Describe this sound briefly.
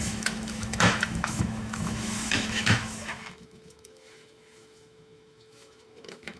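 Sharp clicks and taps of fingers and small tools on a smartphone's metal frame, circuit board and connectors as it is put back together, over a steady low hum.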